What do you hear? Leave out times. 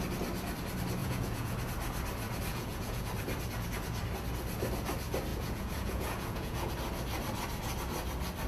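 A drawing tool scraping and rubbing pastel colour onto a painting's surface in long continuous strokes.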